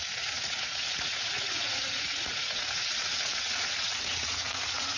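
Chopped ginger, curry leaves and dried red chillies sizzling in hot mustard oil in a non-stick kadai as they are stirred with a spatula: a steady sizzle with fine crackle.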